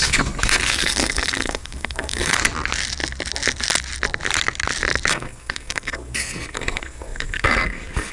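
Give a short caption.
Crackling and rustling handling noise on a keychain camera's tiny microphone: a dense run of irregular sharp clicks and crackles over a hiss as the RC plane carrying it is moved about.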